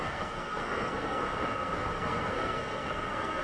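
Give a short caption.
Steady rush of wind together with the drone of a Honda CBR954RR's inline-four engine cruising at motorway speed, heard from a camera on the moving motorcycle. It grows slightly louder as the bike picks up speed.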